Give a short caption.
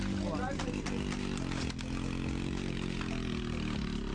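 Small go-kart engine running, its pitch shifting as it revs, with scattered sharp clicks of airsoft guns being fired.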